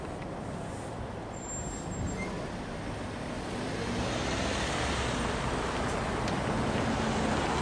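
Road traffic moving off: car engines and tyre noise on the road, building steadily louder in the second half as cars approach and cross.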